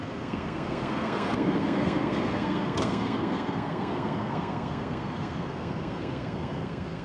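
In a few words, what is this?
road traffic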